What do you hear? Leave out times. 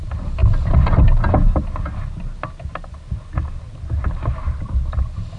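Water sloshing and splashing against a float tube close by.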